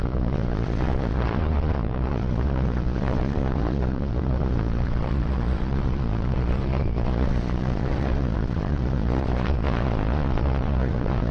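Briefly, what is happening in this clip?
Steady wind rushing over the microphone, over the low rumble of a car driving along a road.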